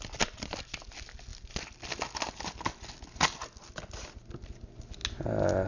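Packaging crinkling and rustling as trading cards are unwrapped and handled, a dense run of small irregular crackles and clicks.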